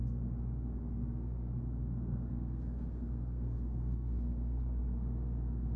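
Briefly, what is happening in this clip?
Steady low hum inside the passenger car of an N700 series Shinkansen as it eases to a stop at a station platform. A few low, even tones sit under the noise throughout.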